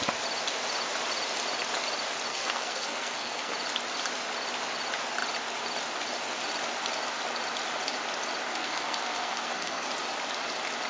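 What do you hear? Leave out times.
Heavy hurricane rain hissing steadily, with scattered sharp drop ticks.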